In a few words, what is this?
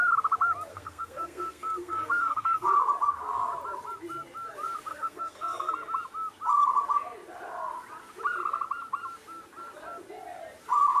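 zebra dove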